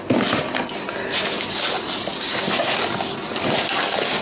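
Packaging being handled: a white wrapping sheet rustling and crinkling against cardboard as a small device is lifted out of its box and unwrapped, with a few small taps and clicks.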